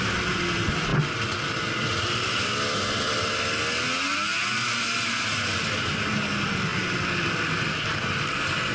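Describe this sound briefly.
Arctic Cat 800 triple snowmobile's three-cylinder two-stroke engine running while under way, its revs rising and falling several times.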